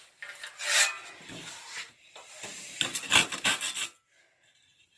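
Handsaw rasping through a wooden board in a series of strokes, quickening into a rapid run before stopping about four seconds in. The board splinters badly as it is cut.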